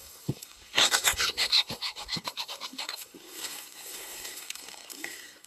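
Snow crunching and scraping underfoot: a quick run of short crunches from about a half to three seconds in, then fainter rustling.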